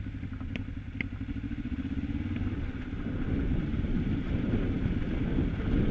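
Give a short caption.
Kawasaki KLE 500 parallel-twin engine running under way on a rough gravel track, heard from the rider's own bike.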